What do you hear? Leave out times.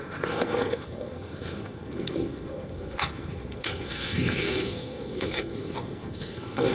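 A sheet of paper being folded by hand on a wooden table: irregular rustling, sliding and creasing as it is smoothed and pressed flat.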